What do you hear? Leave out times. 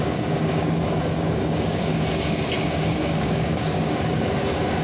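Mushroom and chicken stew simmering in a pot on the stove: a steady hiss with a steady low hum under it and a few faint clicks.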